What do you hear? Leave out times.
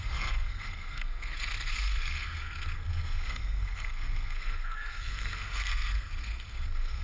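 Skis scraping and carving over packed snow.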